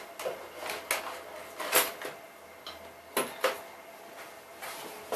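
Irregular clicks and knocks of the pellet extruder parts being picked up and set aside, with sharper knocks about half a second, one and a half and three seconds in.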